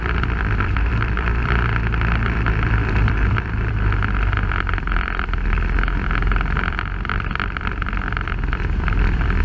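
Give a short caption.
Off-road vehicle's engine running along a rough dirt trail, its pitch stepping up and down with throttle, under steady wind and terrain noise.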